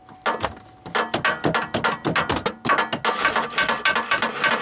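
A hammer rapidly tapping on the failing starter motor of a 2003 Pontiac Grand Am GT: quick metallic taps with a ringing tone, starting about half a second in and coming faster, about five or six a second, from about three seconds in. The tapping is meant to jar a stuck starter into cranking.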